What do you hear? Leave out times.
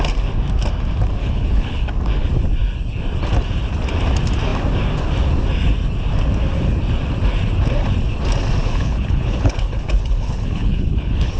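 Wind buffeting the microphone of a GoPro Session Hero 5 carried down a downhill mountain-bike course at speed, mixed with tyres running over dirt and rocks and the bike rattling and knocking over bumps.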